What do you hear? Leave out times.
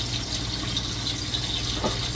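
Sausage links frying slowly in olive oil in a stainless steel skillet: a steady sizzle with faint crackles.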